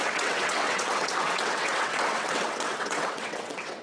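Congregation applauding: a dense patter of many handclaps that fades away near the end.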